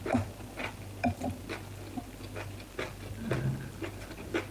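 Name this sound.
eating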